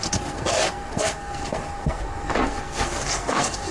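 Soft handling noises at a work bench: a string of brief rustles and scrapes with a few light taps and clicks, one dull knock about two seconds in.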